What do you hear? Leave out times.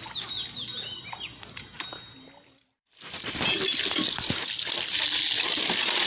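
A few bird chirps over a faint background.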